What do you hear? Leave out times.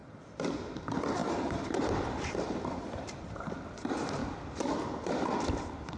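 Tennis ball sounds in a large indoor hall.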